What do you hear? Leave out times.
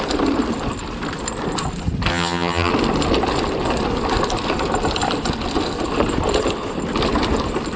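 Riding noise from a hardtail e-mountain bike on a leaf-covered dirt trail: wind rushing over the camera microphone, tyres rolling over dirt and leaves, and the bike knocking and rattling over bumps.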